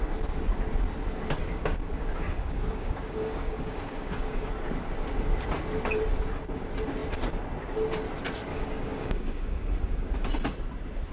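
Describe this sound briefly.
Railway carriages running along the track, heard from an open window: a steady rumble with irregular clicks of the wheels over the rails.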